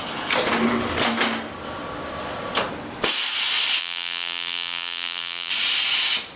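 Paper-towel laminating machine at work: a few sharp knocks and clunks in the first half, then a loud steady hiss that starts suddenly about halfway through and cuts off suddenly about three seconds later.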